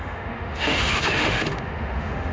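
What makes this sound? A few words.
RC car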